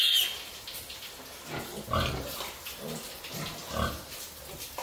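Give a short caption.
A three-day-old Duroc piglet squealing loudly as it is caught and held.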